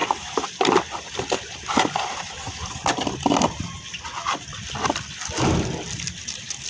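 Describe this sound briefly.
Cardboard box and plastic packaging being handled: irregular rustling and crinkling with sharp knocks and scrapes.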